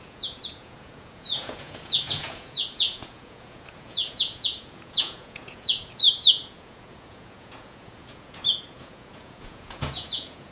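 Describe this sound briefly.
One-week-old chicks (Buff Orpingtons, a Barred Rock and a Golden Laced Wyandotte) peeping: short, high-pitched peeps in quick runs.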